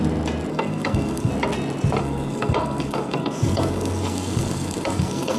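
Panini sizzling in butter and oil on a hot grill pan as it toasts, with scattered sharp clicks and crackles at irregular moments.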